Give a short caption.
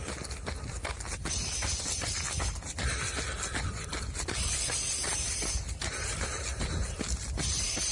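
A runner's steady footfalls and his paced breathing, drawn in through the nose and let out through the mouth in a counted rhythm, over a low rumble.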